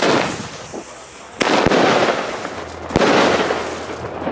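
Consumer firework tubes firing aerial shells: several sharp bangs, the loudest about a second and a half and three seconds in, each trailing off in a hiss.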